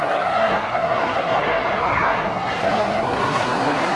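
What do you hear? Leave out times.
Steady motorway traffic passing.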